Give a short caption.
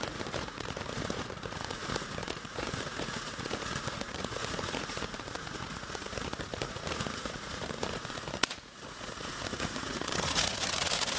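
A 200 g ground fountain firework burning, with a steady hiss of spraying sparks.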